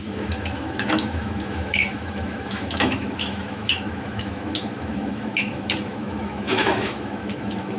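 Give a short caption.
Hot oil sizzling steadily as battered chicken pieces deep-fry in an iron kadai, with scattered clicks and scrapes of a metal spatula against the pan.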